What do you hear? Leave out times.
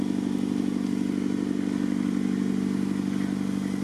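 A combustion engine running steadily at constant speed: a loud, low, even drone that does not change.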